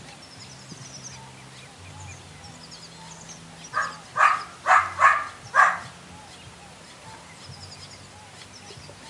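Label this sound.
animal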